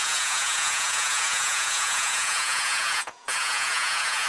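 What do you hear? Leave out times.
MAP gas torch flame hissing steadily as it heats an aluminum joint for brazing.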